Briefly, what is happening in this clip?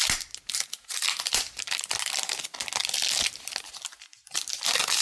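Foil wrapper of a Tim Hortons Upper Deck hockey card pack crinkling in the hands and being torn open.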